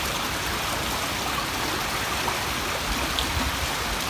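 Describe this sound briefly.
Shallow stream water flowing steadily over rocks and debris, an even rushing trickle.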